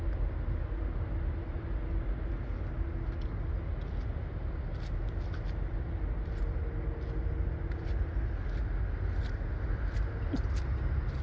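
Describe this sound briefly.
Car driving on a snow-covered road: a steady low rumble of engine and tyres with a faint steady hum and scattered light ticks.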